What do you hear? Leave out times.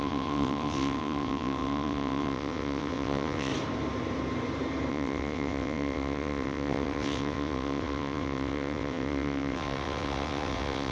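Truck-mounted concrete boom pump running at a steady drone while it pumps concrete through its hose.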